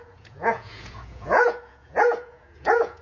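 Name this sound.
dog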